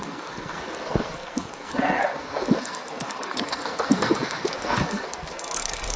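River current flowing steadily over rocks, with scattered light clicks and knocks from a spinning reel being handled, and a brief high hiss near the end.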